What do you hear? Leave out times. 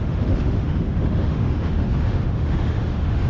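Wind rushing steadily over the microphone of a camera on a moving motorcycle, over a low, steady rumble from the bike and the road.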